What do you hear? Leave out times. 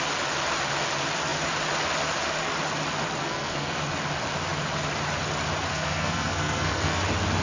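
Passenger coaches rolling away over wet track make a steady rushing, hissing noise that swells and ebbs.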